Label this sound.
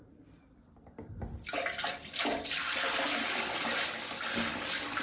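pouring water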